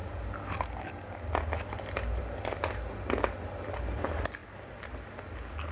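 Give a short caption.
Close-miked chewing of instant noodles: wet mouth sounds with many sharp, irregular clicks.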